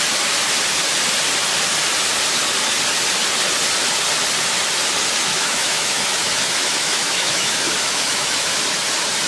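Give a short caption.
Waterfall running at low flow, water splashing down over rocks: a steady, even rushing hiss, mostly high-pitched with little deep rumble.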